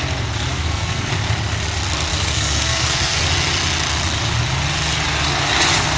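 Several demolition derby cars' engines running together in a loud, steady drone, one of them revving up about five seconds in. A short sharp noise comes near the end.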